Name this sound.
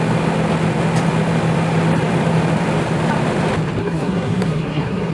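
kitchen appliance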